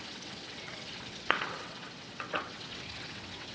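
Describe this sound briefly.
Oil sizzling steadily as breaded chicken breasts shallow-fry in a pan.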